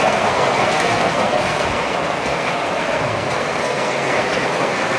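Rain falling steadily, an even rushing hiss.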